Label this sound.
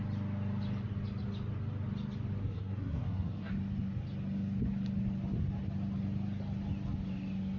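engine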